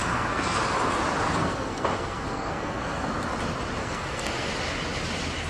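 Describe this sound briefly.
Norfolk Southern freight train of tank cars rolling past, wheels clicking over the rail joints, over the steady low rumble of its diesel locomotives.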